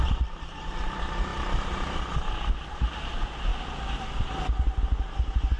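Go-kart's motor running steadily under throttle as it corners around the track, heard from on board, with uneven wind buffeting and rumble on the microphone.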